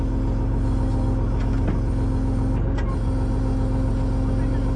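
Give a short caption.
A vehicle engine running steadily.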